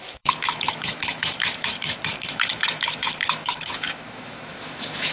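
Metal spoon whisking three raw eggs in a ceramic mug: a fast run of clinks, several a second, as the spoon strikes the sides, stopping about three and a half seconds in.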